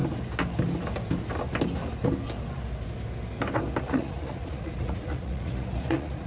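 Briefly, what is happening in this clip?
Plastic flush parts inside a toilet cistern being handled and fitted.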